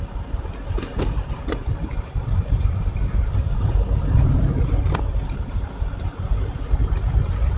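Scattered clicks of a computer keyboard and mouse as keyboard shortcuts are pressed in 3D modelling software, over a steady low rumble.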